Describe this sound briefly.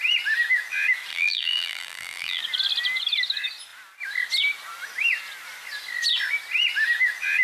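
Birds chirping and singing in quick, high, whistled notes with no background rumble beneath them.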